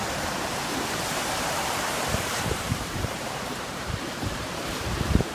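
Surf washing on the shore as a steady hiss, with wind buffeting the microphone in low gusts that grow stronger near the end.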